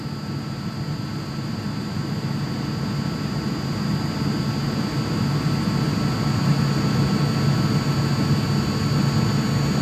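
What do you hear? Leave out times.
Atlas Copco GA 11 FF 11 kW direct-drive screw air compressor running on load, pumping its air receiver back up from about 5.3 to 7.3 bar.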